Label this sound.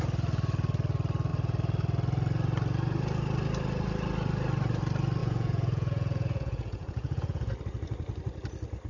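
motorcycle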